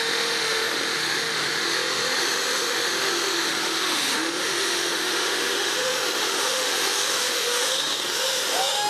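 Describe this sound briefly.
Modified pulling tractor's engine running hard at high revs as it drags a weight-transfer sled, the pitch wavering as the load changes.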